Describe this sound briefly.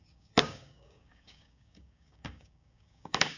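Bottles and tools being set down and handled on a wooden workbench: a series of about six separate knocks.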